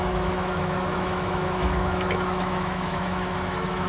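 Kitchen range hood fan running with a steady hum, with a couple of soft low knocks from ladling soup into bowls.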